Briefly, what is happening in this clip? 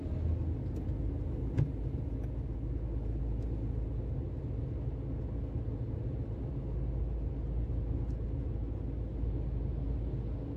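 Steady low rumble of a vehicle travelling along a road.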